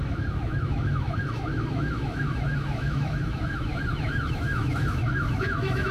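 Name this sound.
siren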